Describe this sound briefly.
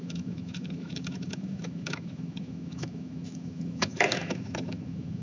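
Metal hand tools clicking and clinking against bolts and mounting hardware while a rubber clamp mount is tightened down.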